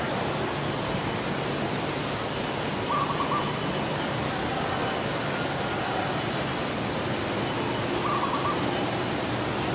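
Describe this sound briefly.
Bulbuls calling.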